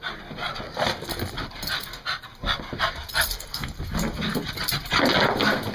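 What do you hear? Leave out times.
An excited beagle scampering about, whimpering and panting.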